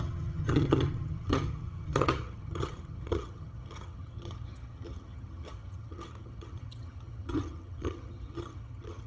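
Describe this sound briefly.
Crispy flour-coated fried peanuts (kacang telur) being chewed.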